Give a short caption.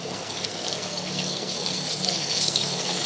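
Hot oil in a wok sizzling as pieces of marinated tofu go in to deep-fry. The sizzle builds gradually.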